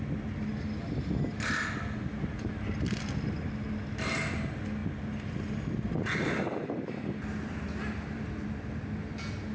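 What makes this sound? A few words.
construction machinery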